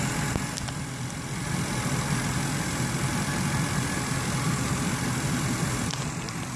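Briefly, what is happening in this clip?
Sterndrive engine of a 2002 StingRay 240LR boat running steadily underway.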